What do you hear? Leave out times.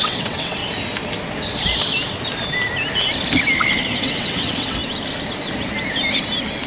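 Several small birds chirping and singing over a steady outdoor background noise.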